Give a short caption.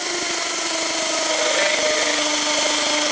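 Steel scaffolding tubes and frames clanking, knocking and scraping as they are handled, over a steady hum.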